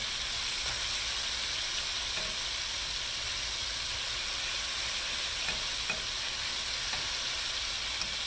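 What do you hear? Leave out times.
Flour-dredged round steaks frying in corn oil in a braiser, giving a steady sizzle as they brown.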